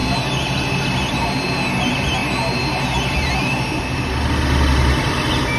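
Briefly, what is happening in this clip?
Creality Ender 3 Pro 3D printer running a print.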